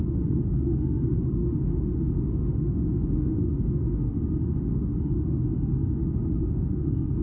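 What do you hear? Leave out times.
Steady, loud engine and airflow rumble inside the cabin of a Boeing 737-800 on approach with its flaps extended, heard from a window seat over the wing.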